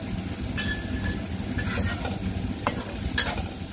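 Sliced shallots and garlic sizzling in a little oil in a wok while a metal spatula stirs them, scraping and knocking against the pan several times. The aromatics are being sautéed until fragrant.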